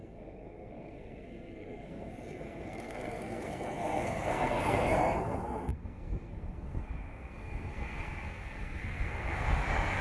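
A Fiat 500X crossover driving past on snow and ice: a rushing sound of engine and tyres throwing up snow builds to a peak about four and a half seconds in and cuts off suddenly, then a second pass builds up again near the end.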